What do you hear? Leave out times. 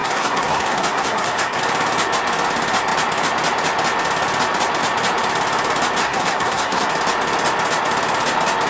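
Underfloor diesel engines of a diesel multiple-unit train idling while it stands at the platform: a steady engine clatter with fast, even ticking.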